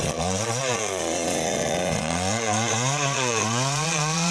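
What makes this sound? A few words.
chainsaw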